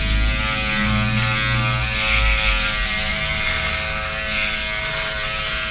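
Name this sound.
electric shaver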